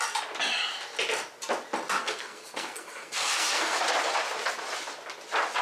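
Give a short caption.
Handling noises: scattered light clicks and knocks.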